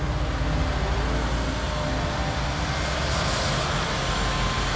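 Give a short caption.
Hydraulic excavators at work: the diesel engines of a Cat 335 and a Volvo excavator run steadily under load.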